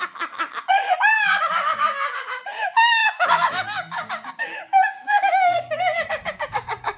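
A woman laughing hard in rapid, very high-pitched pulses, several a second, with falling glides in pitch, breaking off just before the end.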